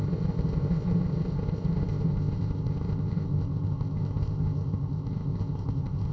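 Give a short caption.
Engine of the vehicle carrying the camera running steadily under way, heard from on board, with its pitch rising slightly a few times.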